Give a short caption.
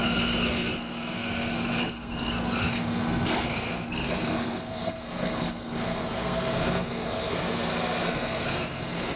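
Motorised core splitter running steadily with a low hum as its carriage travels along the core, razor blades slitting the thick plastic core liner and a piano-wire "cheese wire" cutting the sediment core in half.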